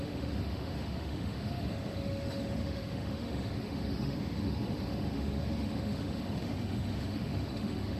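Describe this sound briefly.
Steady low rumble of a passenger train running, heard from inside the carriage.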